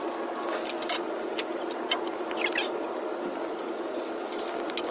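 Scattered small clicks and scrapes of hand tools working on a Jeep's steel front bumper and its plastic trim, over a steady hum.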